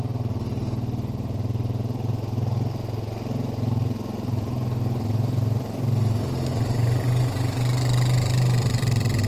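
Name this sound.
ATV engine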